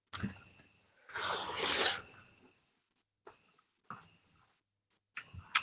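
Close-miked eating sounds of people eating rice and boiled pork with their fingers: short wet mouth clicks and chewing with silent gaps between them, and one loud breathy burst lasting about a second about one and a half seconds in.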